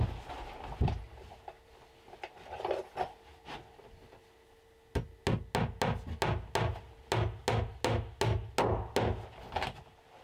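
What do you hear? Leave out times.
Hammer nailing pine boards to the cellar wall.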